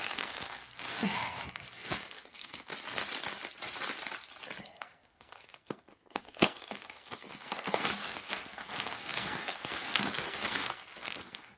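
Bubble wrap and plastic packaging crinkling and rustling as they are handled and unwrapped, with scattered sharp clicks and a brief lull about halfway through.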